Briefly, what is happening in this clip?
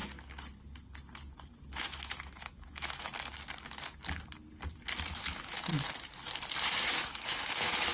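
Packaging for new clothes crinkling and being torn open by hand, in irregular bursts with short pauses between them.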